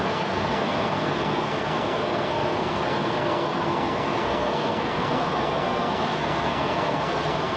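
Two-colour stack-type flexo printing machine running at a steady speed, feeding the printed web over its rollers: an even mechanical noise with faint steady tones in it.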